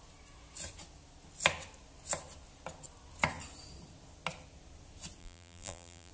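Kitchen knife chopping on a round wooden chopping board: single, unhurried cuts about once a second, mincing a small pile of aromatics.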